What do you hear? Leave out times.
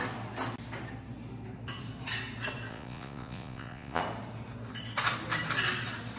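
Dishes and stainless-steel tableware clinking and clattering on a restaurant table in several separate clatters, over a steady low hum.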